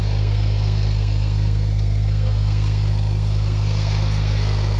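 Logging truck's diesel engine running with a steady low drone.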